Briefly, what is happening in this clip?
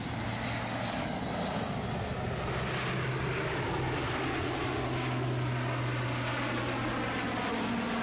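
Airbus A400M's four turboprop engines with eight-bladed propellers as the aircraft flies low overhead.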